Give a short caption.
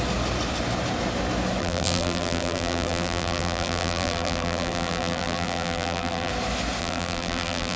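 Diesel locomotives, including an EMD GP38-2, running slowly past at close range.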